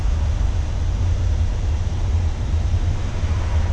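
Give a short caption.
Steady low rumble of a Mercedes-Benz intercity coach's engine and tyres, heard from inside the cab while cruising on the highway.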